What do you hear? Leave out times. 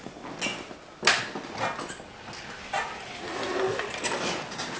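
Clothes and a fabric holdall rustling and being handled as the bag is packed, with scrapes and short knocks.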